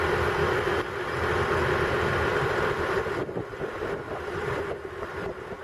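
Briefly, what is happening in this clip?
Engines of a line of armoured military patrol vehicles idling: a steady, continuous hum that swells and dips a little.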